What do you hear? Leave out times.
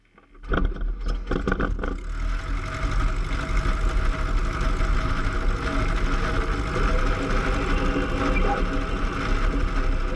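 Cessna 150's Continental O-200 four-cylinder engine and propeller running steadily, heard close up from outside the airframe as the plane rolls along the pavement.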